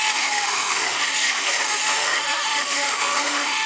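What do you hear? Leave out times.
Chicago Electric oscillating tool with a carbide masonry blade running steadily against the edge of an old floor tile and its grout: a constant buzzing hum with gritty scraping.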